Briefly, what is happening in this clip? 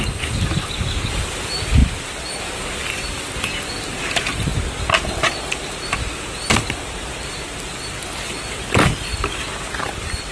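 About five sharp knocks and taps from a steel plate and raw pork being handled on a wooden table. Beneath them is a steady outdoor background with a faint, evenly repeating insect chirp.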